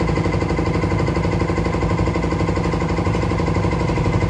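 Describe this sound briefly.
A motor running with a steady, unchanging hum, with a few faint clicks on top.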